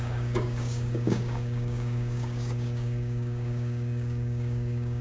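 Steady electrical hum inside the cabin of a Hakodate City Tram 3000-series car, with no rising or falling motor whine, and a couple of faint clicks about half a second in.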